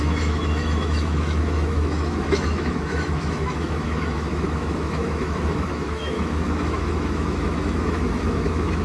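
Heavy diesel engine of a tracked excavator running steadily with a deep hum, over the rush of fast-flowing floodwater.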